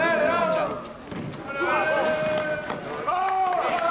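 Voices shouting across an outdoor basketball court during play: a few short calls, then one drawn-out call held for about a second in the middle.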